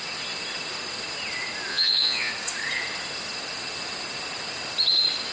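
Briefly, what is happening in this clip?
Evening rainforest ambience: cicadas stridulating in a steady high drone.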